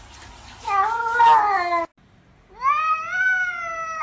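Two long, drawn-out cat meows. The first wavers in pitch and cuts off abruptly about two seconds in. The second rises in pitch at its start, then holds until near the end.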